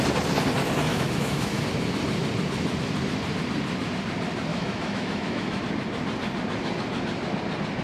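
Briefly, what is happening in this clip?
Two steam locomotives, an R class 4-6-4 and a K class 2-8-0, working hard up a steep grade.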